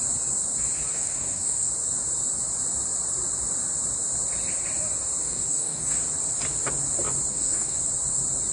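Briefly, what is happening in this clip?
A steady, high-pitched chorus of insects.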